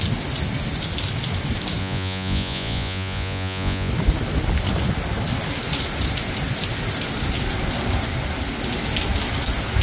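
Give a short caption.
Steady rain falling hard, with sharp drop hits close to the microphone.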